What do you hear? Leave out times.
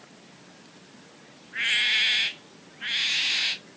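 Male satin bowerbird calling at his bower.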